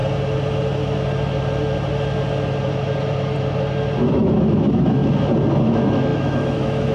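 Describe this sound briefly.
Steady, loud machinery hum with a low drone and a higher steady tone, typical of shipboard engines and machinery on a vessel at sea.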